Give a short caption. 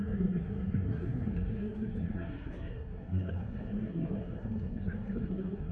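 Crowd babble in a large hall.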